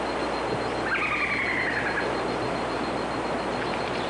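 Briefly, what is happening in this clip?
Cloud-forest ambience.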